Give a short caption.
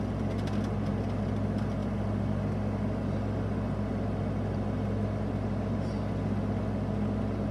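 Steady rain falling, over a constant low hum.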